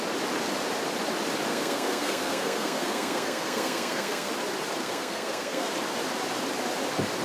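Whitewater rapids rushing steadily, with a single brief knock near the end.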